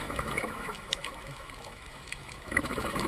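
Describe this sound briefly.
A diver breathing through a scuba regulator underwater.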